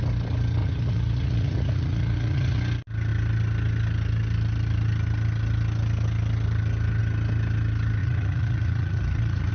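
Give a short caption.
Small fishing boat's engine running steadily at idle, a constant low drone.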